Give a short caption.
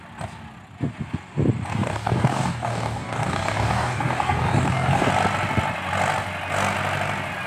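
Ford 6640 tractor's diesel engine working hard under load as it pushes soil with its front blade, a deep steady chug.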